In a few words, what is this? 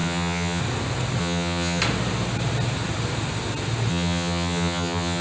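machine hum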